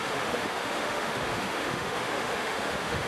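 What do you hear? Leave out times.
Shallow rocky mountain stream rushing over rocks and small rapids, a steady full rush of water. Wind buffets the microphone now and then, adding a gusty low rumble underneath.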